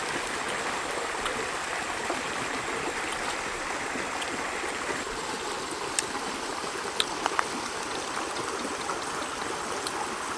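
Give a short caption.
Shallow rocky stream running over stones: a steady, even rush of water.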